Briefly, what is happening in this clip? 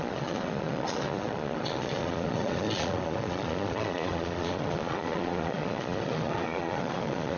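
Hanshin 1000 series electric train running along the track, heard from inside the driver's cab: a steady rolling rumble with a few sharp clicks from the wheels on the rails.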